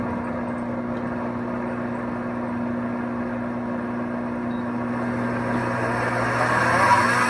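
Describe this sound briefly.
Countertop blender: a few clicks at its controls.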